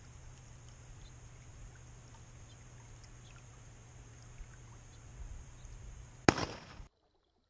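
A single sharp, loud bang about six seconds in, typical of a distant shotgun shot, over a faint, steady outdoor hiss and low rumble. The sound cuts off abruptly soon after.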